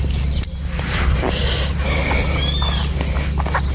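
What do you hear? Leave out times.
Footsteps swishing through dry rice stubble and grass, with insects chirring steadily and a bird calling a few times, over a steady low rumble.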